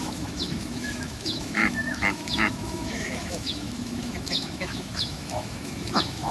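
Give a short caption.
A flock of domestic geese calling softly while grazing.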